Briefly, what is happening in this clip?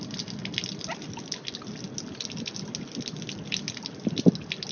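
A steady stream of water pours from a boat hull's open transom drain and splatters on concrete pavement. It is water that has collected inside the hull of a Mako Pro Skiff, which the owner takes for a fault needing repair.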